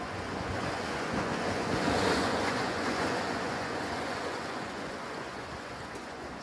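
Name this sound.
ocean waves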